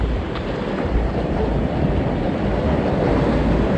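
Wind noise on the microphone, with the steady wash of surf behind it.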